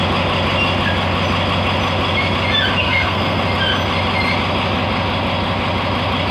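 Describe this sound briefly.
Alsthom AHK diesel-electric locomotive's diesel engine idling with a steady, loud drone.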